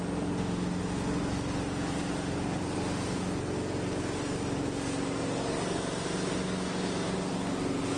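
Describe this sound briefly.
Cabin cruiser's engine running steadily as the boat moves across open water, with wind and water noise.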